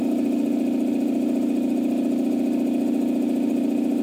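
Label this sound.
air compressor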